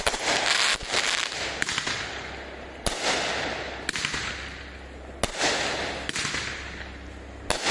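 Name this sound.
fireworks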